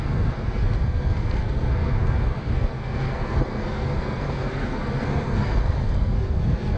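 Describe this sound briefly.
Wind rushing over a bicycle-mounted action camera's microphone, with a steady low rumble from riding over pavement.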